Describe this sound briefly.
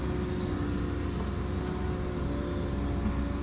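Hyundai 140 tracked excavator running steadily under load while digging clay, its engine and hydraulics holding several steady tones that shift as the boom and bucket work.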